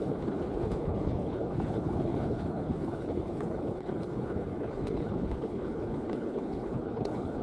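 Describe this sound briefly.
Wind buffeting the microphone.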